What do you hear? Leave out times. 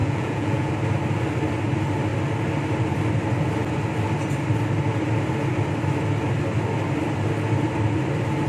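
Laminar-flow clean bench blower running steadily: an even rush of air with a low hum and several steady tones.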